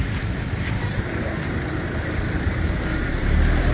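Low rumble of a running motor vehicle engine, growing louder near the end.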